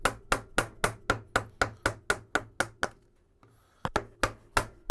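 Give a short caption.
Wooden mallet tapping the handle of a carving gouge as it cuts through a block of alder against the grain.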